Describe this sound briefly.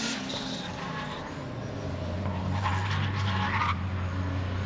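Drift cars, a Nissan 240SX and a Porsche 944, sliding through corners: engines revving up and down in repeated rising and falling sweeps, over long stretches of tyre squeal.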